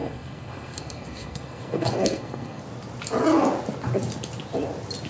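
Miniature pinschers play-fighting, giving short bursts of growling and snarling, about five or six in all, with a few sharp high clicks between them.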